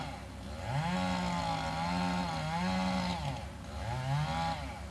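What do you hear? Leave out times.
Two-stroke chainsaw revving in bursts while cutting into the trunk of a dead maple, its pitch dipping and rising under load.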